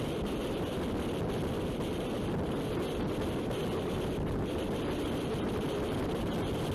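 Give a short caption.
Steady wind noise rushing over the microphone, with a motorcycle's engine running underneath: a Yamaha MT-09 Tracer's three-cylinder engine pulling in sixth gear at highway speed.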